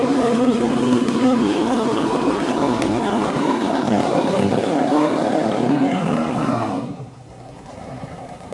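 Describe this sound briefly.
Supercharged big-block V8 of a Mk1 Ford Zephyr drag car, very loud.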